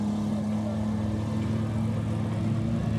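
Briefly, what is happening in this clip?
Demolition-derby minivan engines running hard, a loud, steady engine drone that holds its pitch, over the noise of the vans moving in the dirt.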